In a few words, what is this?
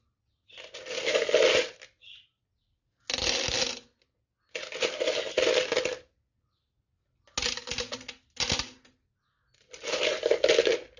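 glass pebbles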